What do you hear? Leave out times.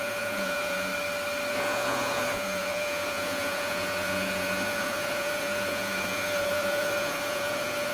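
Dyson DC07 upright vacuum cleaner running while it is pushed back and forth over carpet: a steady motor whine over a constant rush of air, holding level throughout.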